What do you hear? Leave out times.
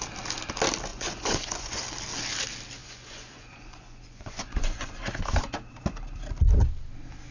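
Plastic shrink-wrap torn and crinkled off a trading-card box, the box worked open and foil card packs crinkling in the hands, with scattered sharp clicks.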